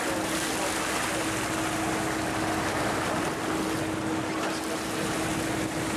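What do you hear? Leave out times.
Fishing boat's engine running with a steady drone under a loud wash of wind and choppy sea water.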